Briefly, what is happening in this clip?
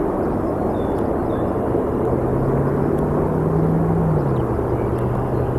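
Outdoor rumble on an open-air nest-cam microphone, with a distant engine's steady low drone.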